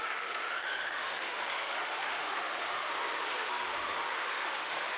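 A large audience of schoolchildren applauding in a big hall, the clapping swelling up just before and then holding steady.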